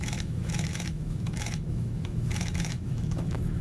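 Press camera shutters clicking in quick, irregular bursts, about eight in four seconds, over a steady low hum.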